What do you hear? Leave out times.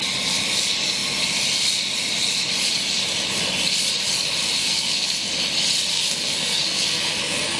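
Claas Jaguar 980 self-propelled forage harvester chopping corn and blowing it out of its spout, with a Fendt 939 Vario tractor running alongside.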